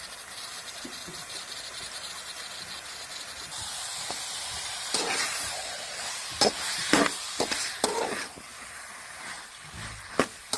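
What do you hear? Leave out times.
Raw chicken pieces sizzling in hot oil with onions in a metal wok.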